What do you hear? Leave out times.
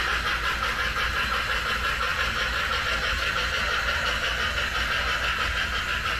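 HO-scale model steam locomotive and boxcars running across a model railroad diamond crossing, making a steady, rapidly pulsing running sound.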